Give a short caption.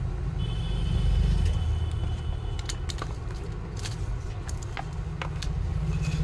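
Low rumble of road traffic.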